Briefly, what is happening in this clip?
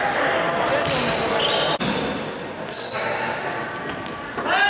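Basketball game play in a large, echoing sports hall: the ball bouncing on the wooden court amid players' voices calling out.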